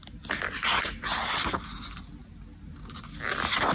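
Pages of a hardcover picture book being turned and handled, paper rustling and scraping in two bouts, the first about half a second in and the second near the end.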